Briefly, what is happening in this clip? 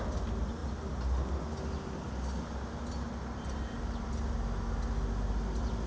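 Diesel engines of a working excavator and dump trucks running with a steady low rumble.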